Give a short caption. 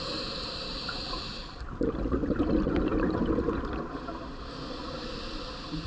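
Diver breathing through an open-circuit scuba regulator underwater: a hiss on each inhale alternates with a bubbling rush of exhaled bubbles, about six breaths at a slow, steady pace.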